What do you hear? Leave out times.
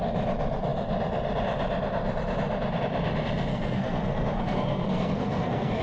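NZR Ja class 4-8-2 steam locomotive working towards the microphone and past it, its exhaust and running gear sounding steadily.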